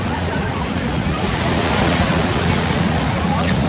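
Small waves breaking and washing up on a sandy beach in a steady surf, with a slight swell about halfway through.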